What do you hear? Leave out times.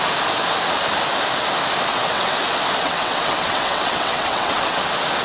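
A steady, even wash of hiss-like noise with no distinct tone or beat, from dozens of logo-remix soundtracks played over one another at once until they blur into noise.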